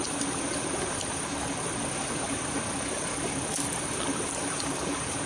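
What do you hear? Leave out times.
A steady, high-pitched insect trill over a soft hiss, with scattered sharp clicks and crackles.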